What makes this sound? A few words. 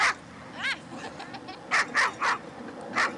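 dog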